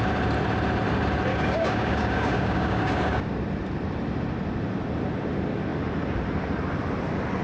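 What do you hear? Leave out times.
Vehicle engines running.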